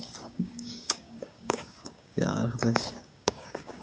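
Taps on a tablet's touchscreen during drawing strokes: several short, sharp clicks at irregular intervals.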